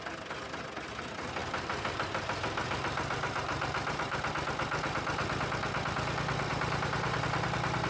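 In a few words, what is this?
tractor engine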